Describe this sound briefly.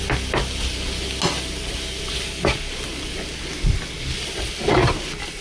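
Wooden spatula knocking and scraping in a non-stick frying pan as rice and egg are stir-fried, about ten sharp, irregular taps over a faint sizzle. The spatula is breaking up clumps of warmed rice.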